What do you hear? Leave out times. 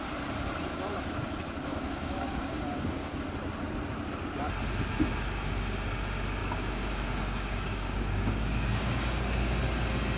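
Fire engine's engine running steadily with a low rumble, with a few short knocks over it.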